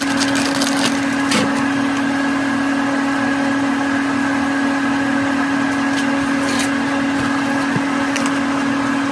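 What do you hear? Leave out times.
A steady hum from a running kitchen appliance motor.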